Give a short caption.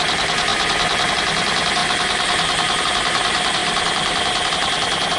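Homemade miniature single-cylinder spark-ignition engine running steadily at speed, its firing a rapid, even beat.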